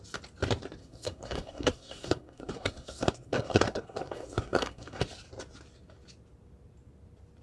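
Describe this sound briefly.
Haunted House Tarot deck being shuffled by hand.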